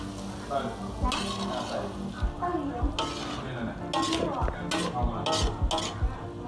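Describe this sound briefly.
Stir-frying in a wok: a metal spatula scrapes and clacks against the pan while vegetables and seafood sizzle.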